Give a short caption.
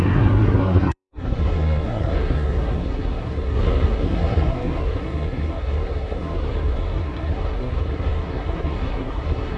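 Steady low rumble and hum inside the cars of the Sunrise Express, a 285 series electric sleeper train.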